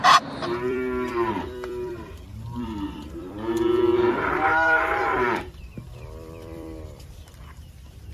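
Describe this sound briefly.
A flock of common cranes calling.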